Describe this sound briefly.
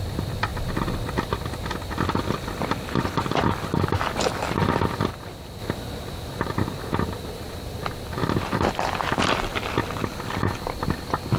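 Footsteps crunching and shifting on loose river cobbles and gravel, in irregular bunches of sharp clicks with short pauses between them, over a faint steady high whine.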